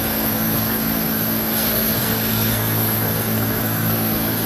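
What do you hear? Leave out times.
Heavy rain and wind of a severe thunderstorm, with a steady low engine hum beneath.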